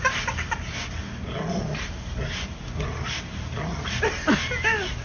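A dog giving short whimpering yips while it leaps and tugs at a leafy tree branch, the branch rustling with each pull.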